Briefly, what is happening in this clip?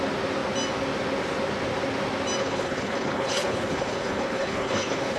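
Nubway NBW-C132 cryolipolysis machine running with a steady hum while its touchscreen beeps at each button press.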